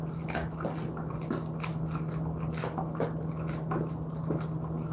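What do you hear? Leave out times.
A Jindo dog crunching and chewing a dried chicken foot.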